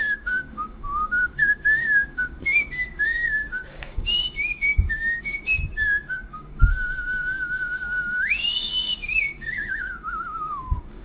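A man whistling a tune: a run of short notes hopping up and down, then a long held note that jumps up for a moment, ending in a wavering slide downward. A few dull thumps sound under it.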